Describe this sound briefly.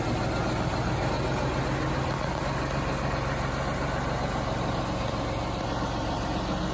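John Deere 8330 tractor's six-cylinder diesel engine idling steadily.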